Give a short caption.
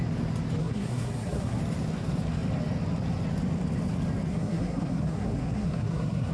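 Boat engine running steadily at idle, a low even rumble.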